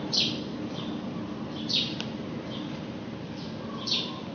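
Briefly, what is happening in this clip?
A bird calling outdoors.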